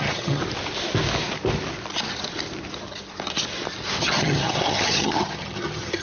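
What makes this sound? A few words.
footsteps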